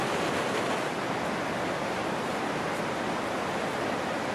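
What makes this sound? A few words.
rapids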